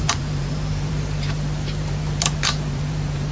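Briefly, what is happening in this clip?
Small switches on the back panel of a Peak KA-200 transistor stereo amplifier clicking as they are tried, about six sharp clicks in pairs, over a steady low hum from the amplifier and its speaker.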